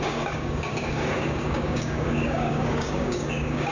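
Busy buffet and kitchen clatter: a steady hum and noisy background, with scattered light clinks of metal serving utensils and dishes.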